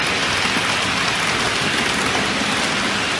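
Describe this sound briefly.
Steady hiss and faint rumble of model trains rolling along the layout's track, their wheels running on the rails.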